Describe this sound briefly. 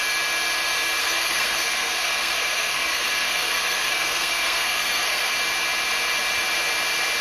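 Heat gun set near its highest setting, running steadily: an even rush of air with a faint high whine. It is heating the underside of an aluminium-backed LED board to melt the LED's lead-free solder.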